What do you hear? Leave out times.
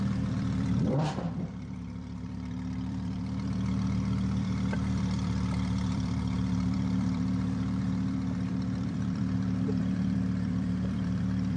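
Audi R8's V10 idling steadily as the car creeps forward at walking pace.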